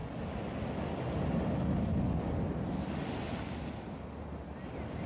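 Sea waves breaking and washing against the seawall, with wind buffeting the microphone. A low rush of wind about two seconds in is the loudest moment, followed by the hiss of a wave washing in.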